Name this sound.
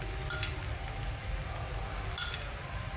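spoon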